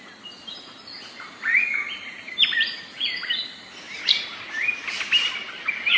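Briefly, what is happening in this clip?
Wild birds calling in forested hills.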